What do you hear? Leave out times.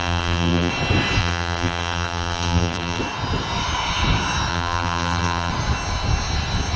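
Business jet turbofan engines running at low power on the ground: a steady high-pitched whine over an uneven low rumble.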